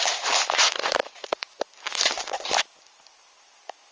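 Close handling noise: fingers rubbing and scraping against the phone near its microphone in two loud bursts of rustling with sharp clicks, one in the first second and another about two seconds in.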